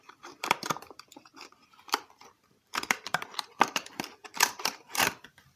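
Clear plastic display case being pried open and handled to take out a diecast model car: a run of irregular sharp plastic clicks, crackles and scrapes, with a short pause about halfway through.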